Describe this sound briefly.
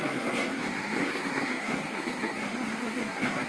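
Restored PCC streetcar heard from on board: a steady hum of motors and steel wheels on rails.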